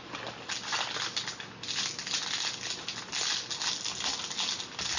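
Crinkling of a foil blind-bag wrapper being crumpled and opened by hand, in irregular crackles that are thickest from about two to four seconds in.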